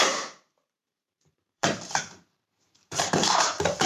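Plastic sport-stacking cups clattering rapidly against each other and the mat as they are stacked up and down. The clatter cuts off suddenly about half a second in, with a short burst near the middle, and starts again about three seconds in.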